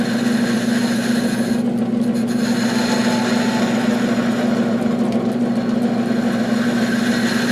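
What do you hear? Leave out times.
South Bend 9-inch lathe running, a steady hum from its motor and belt drive, with the hiss of a tool cutting a steel part as it is turned down to size.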